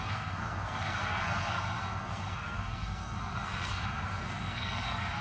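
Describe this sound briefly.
Diesel engines of heavy dump trucks running steadily, a low rumble, while the raised tipper bodies unload soil.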